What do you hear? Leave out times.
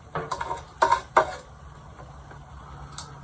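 A steel rod clinking and scraping against a metal can in irregular, scattered taps, with a steady low hum underneath.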